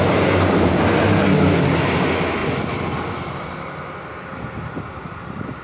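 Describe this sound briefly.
Diesel express train running through the station without stopping.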